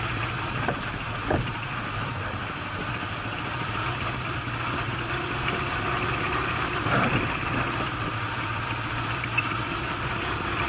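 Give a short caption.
Honda CB750 motorcycle engine running steadily at low revs while the bike rolls slowly down a rough, broken forest track, with a few short knocks as it jolts over the uneven paving.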